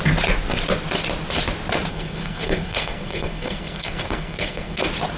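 A deck of tarot cards being shuffled by hand: a continuous, uneven run of quick, soft card clicks and slaps.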